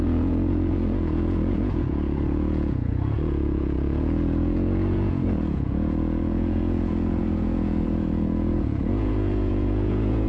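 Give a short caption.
Yamaha WR450F dirt bike's single-cylinder four-stroke engine pulling along a rocky track, its revs rising and falling with the throttle.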